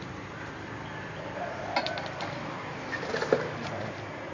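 A few light knocks and clicks of thin bamboo rod sections being handled and moved on the ground, one about two seconds in and a short cluster about a second and a half later.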